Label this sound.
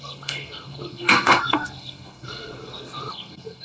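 knock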